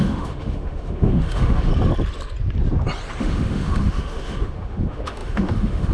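Wind buffeting the microphone over water sloshing against a fibreglass boat hull, with a few irregular knocks.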